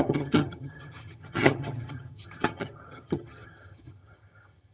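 Firebricks being set in place in a wood stove's firebox: a few sharp knocks and scrapes of brick against brick, over a low hum, all dying away after about three and a half seconds.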